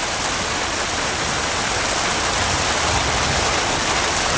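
Steady rushing hiss of granular product pouring, like a dense fall of fine grains, slowly growing a little louder.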